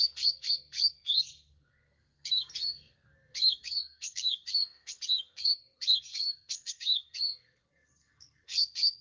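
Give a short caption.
Caged meranti songbird singing continuously.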